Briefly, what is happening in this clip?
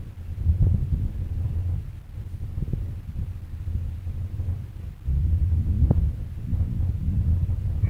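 A low steady hum with irregular soft thumps and scattered sharp clicks.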